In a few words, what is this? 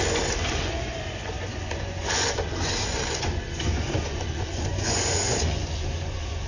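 air blower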